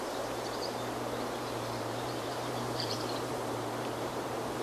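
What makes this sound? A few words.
wind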